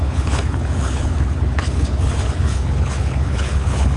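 Outdoor wind buffeting the microphone: a steady low rumble with a faint hiss above it and a couple of faint ticks.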